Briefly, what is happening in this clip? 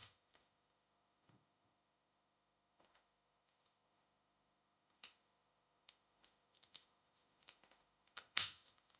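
K'nex plastic pieces clicking and snapping as white connectors are pushed onto and slid along grey rods by hand: scattered light clicks, with three louder snaps.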